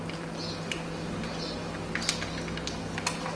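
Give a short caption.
Thin spring roll wrapper rustling and crinkling as hands roll it up around the filling on a plastic cutting board.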